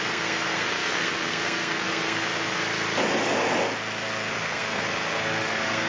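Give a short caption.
Engine-driven inflator fan running steadily, blowing cold air into a hot air balloon envelope laid on the ground.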